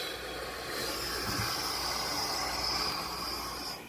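A person's long, hissing breath out, which stops suddenly about four seconds in.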